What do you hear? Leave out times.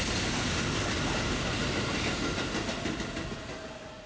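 A vehicle running.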